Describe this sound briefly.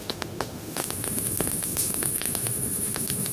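Wood campfire burning with colored-fire powder, crackling with sharp, irregular pops.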